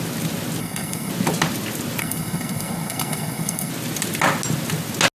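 Wood fire crackling in a fireplace: scattered faint pops and snaps over a low hiss, with two louder pops near the end before the sound cuts off suddenly.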